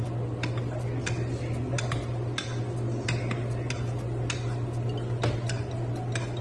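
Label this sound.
potato masher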